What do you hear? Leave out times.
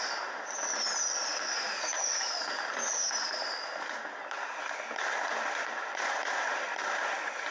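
Fireworks going off all around: many sharp bangs and crackles.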